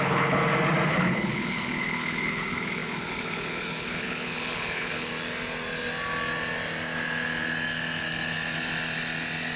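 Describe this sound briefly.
MC2036B automatic form-tool wood lathe turning a baseball bat from a square wooden blank. The motor hums steadily while the form knife shaves the spinning wood in a loud continuous cut, with faint tones in it that slowly drift up and down.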